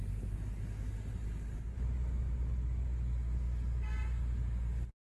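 Road traffic heard from a moving vehicle: a steady low rumble that gets louder about two seconds in, with a short car-horn toot about four seconds in. The sound cuts off suddenly shortly before the end.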